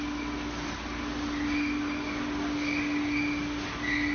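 Steady loud hum of galley machinery, with short high squeals coming and going over it, several times and strongest near the end.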